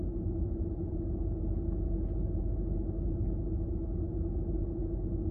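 Steady low hum with one constant tone inside the cabin of a parked car that is running.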